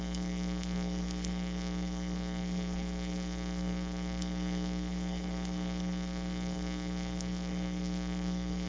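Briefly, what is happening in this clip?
Steady electrical mains hum with a faint hiss, unchanging throughout.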